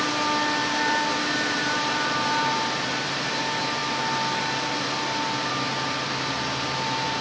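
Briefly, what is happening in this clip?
Steady industrial hum of a glass tempering furnace line running: a continuous fan-like noise with a low drone and several steady whining tones.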